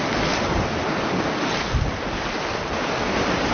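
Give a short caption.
Heavy sea surf breaking and washing against rocks, with wind buffeting the microphone.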